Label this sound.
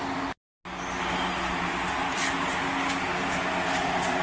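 caster wheels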